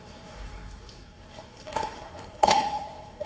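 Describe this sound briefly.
Doberman chewing and pulling at a whole raw turkey.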